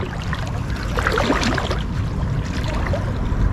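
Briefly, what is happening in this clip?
Shallow water sloshing and splashing around a wading angler, with a steady wind rumble on the microphone.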